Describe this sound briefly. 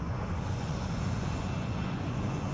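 Jet engines of Swiss Air Force F/A-18 Hornets (twin General Electric F404 turbofans) running loudly and steadily.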